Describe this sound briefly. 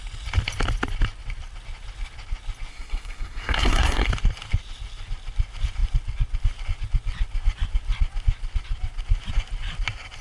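Handling noise from a GoPro mounted on a walking dog: low rumble and quick, fairly even thumps as the camera and its mount jostle with the dog's steps.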